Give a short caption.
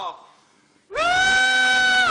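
A man's voice crying out in three long, drawn-out wails, choked with emotion as he weeps in awe.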